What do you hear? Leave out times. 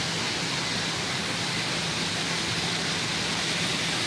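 Blast furnace cast house during hot-metal tapping: a loud, steady rushing noise as molten iron streams out and throws sparks.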